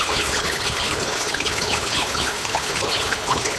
Rhöndorf, Löwenburgstr. - offener Abwasserkanal / open canal
07.05.2009 Rhöndorf, überirdisch geführte Wasserableitung am Strassenrand, vermutlich vom über dem Dorf gelegenen Drachenfels bzw. umliegenden Bergen / open canal at street level, clean water, probably from the Drachenfels and other surrounding mountains